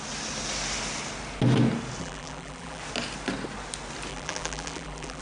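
Handling noise from a leather sneaker and a small plastic bag of spare laces: a soft rustle, a loud double thump about one and a half seconds in, then scattered light clicks and crinkles.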